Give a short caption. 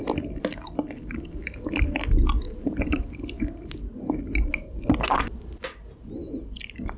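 Close-miked chewing of raw honeycomb: the wax comb and honey worked in the mouth in a dense run of small clicks and wet mouth sounds.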